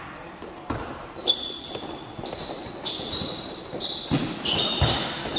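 Basketball game play: a ball bouncing a few times at irregular intervals, with many short, high squeaks of sneakers on the court.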